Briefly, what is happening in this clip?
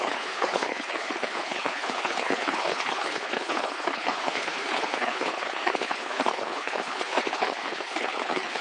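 Steady rain falling, a dense, unbroken patter of drops.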